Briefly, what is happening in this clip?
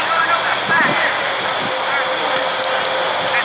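Scattered shouts and calls from voices across a soccer field during play, distant and not forming clear words. A faint high-pitched pulsing sound runs underneath almost throughout.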